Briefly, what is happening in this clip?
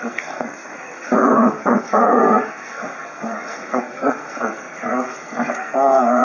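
Magyar vizsla dogs vocalizing.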